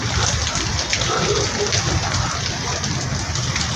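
Rain falling steadily, with many separate drops ticking sharply on nearby surfaces.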